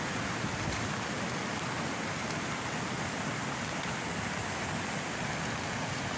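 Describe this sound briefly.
Muddy floodwater running across flooded paddy fields in a steady rush.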